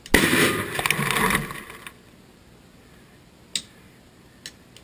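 Dry-ice bottle bomb, a 1.5-litre plastic bottle of warm water and dry ice, bursting with one sharp bang about a third of a second in, as gas pressure from the dry ice splits the bottle. The bang is followed by a noisy tail of about a second and a half, then two faint ticks later on.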